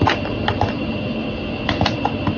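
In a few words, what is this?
remote control buttons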